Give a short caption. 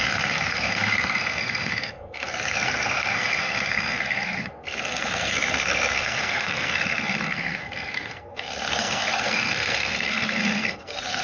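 A turning tool cutting into a spinning wooden blank on a wood lathe: a steady rasping scrape as shavings peel off.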